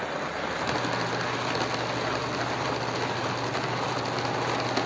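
OO gauge model high-speed train running along the track: a steady noise of its wheels on the rails, with a low motor hum coming in about a second in.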